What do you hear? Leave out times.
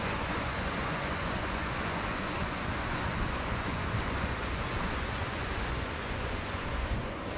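River water rushing through a rocky gorge and over rapids, a loud, steady rush of noise.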